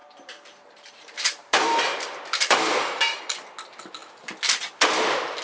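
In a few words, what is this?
gunshots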